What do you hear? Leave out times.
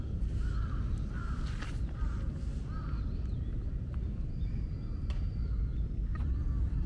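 Wind buffeting the microphone outdoors, a steady low rumble.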